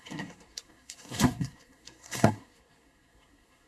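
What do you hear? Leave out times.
Cat paws pawing and scratching at a cardboard box: a few soft scuffs.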